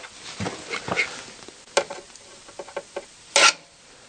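Pliers and a screwdriver working a knockout on a metal electrical box: a few small metallic clicks and scrapes, then one sharp metal clack about three and a half seconds in as the knockout is struck.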